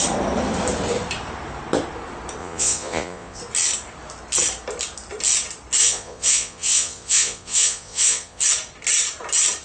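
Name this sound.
ratchet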